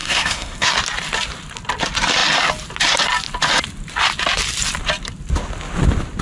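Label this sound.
shovel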